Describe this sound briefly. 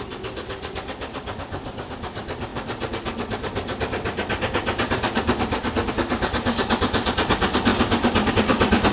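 Two-cylinder LMS Black Five 4-6-0 steam locomotive 45305 working a goods train towards the listener, its exhaust beats steadily growing louder.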